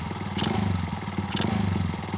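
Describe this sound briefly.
Freshly restored Honda Gorilla's Takegawa 88cc four-stroke single, fed by a Mikuni VM26 carburettor and exhausting through an OVER aftermarket muffler, idling steadily.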